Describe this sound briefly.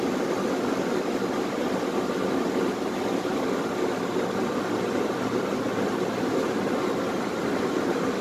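Steady, even noise heard from inside a Tatra T3SU tramcar, strongest in the low-middle range, with no distinct knocks, clicks or rail joints.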